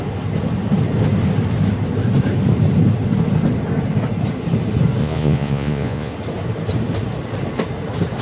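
Passenger train running slowly, heard from the open doorway of the coach: a steady rumble of wheels on the rails, with a few faint clicks near the end.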